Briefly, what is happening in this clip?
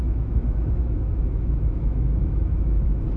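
Steady low rumbling background noise, starting abruptly a moment in, with no speech over it.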